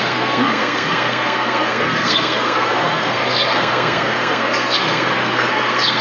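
Steady outdoor city background noise, a constant hum of distant traffic, with a few short high chirps about one and a half, three, and four and a half seconds in.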